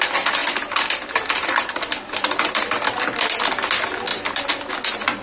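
Steel spoon stirring iced coffee in a glass, clinking against the glass and ice cubes in rapid, irregular taps that stop shortly before the end.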